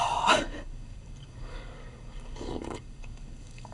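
Close-miked eating sounds after a sip of hot seaweed soup (miyeokguk): a loud breathy burst in the first half-second, then softer wet chewing and mouth noises.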